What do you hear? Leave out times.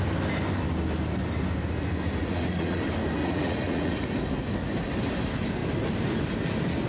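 Diesel-hauled freight train passing close at speed.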